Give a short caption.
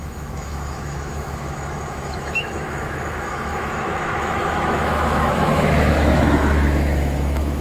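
A car passes along the road.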